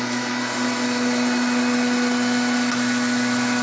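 Desktop CNC milling machine's spindle running a 25 mm fly cutter at 15,000 rpm: a steady hum, with a faint high tone joining about a second in and a faint tick near the end.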